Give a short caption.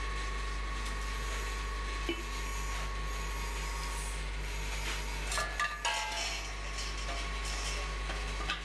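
A machine running with a steady hum and a constant thin whine. A few light metal clicks and knocks from stainless-steel centrifuge bowl parts being handled.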